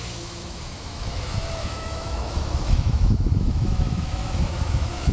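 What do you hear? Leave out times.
Electric RC helicopter (Walkera 4F200 fitted with a Turbo Ace 352 motor on an 18-tooth pinion) in flight: a steady motor and rotor whine whose pitch drifts up and down as it manoeuvres.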